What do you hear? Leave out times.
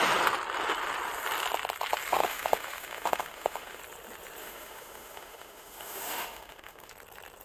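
Dry black peppercorns rustling and rattling as a hand scoops and stirs through them in a plastic tray.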